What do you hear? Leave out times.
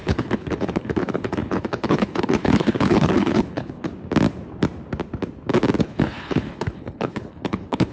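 Fireworks display.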